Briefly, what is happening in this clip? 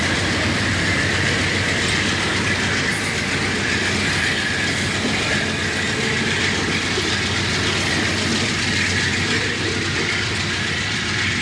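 Train rolling past, its cars' steel wheels running on the rails with a clickety-clack.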